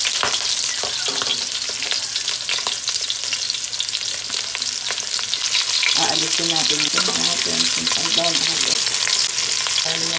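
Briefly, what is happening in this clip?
Pork cubes frying in a stainless steel wok, a steady sizzle as their fat renders out, with frequent clicks and scrapes of a metal spoon against the pan as the pieces are stirred.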